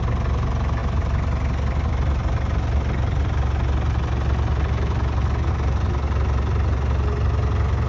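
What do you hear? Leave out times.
The Nissan TD27 four-cylinder diesel engine of a 1992 Nissan Caravan van idling steadily.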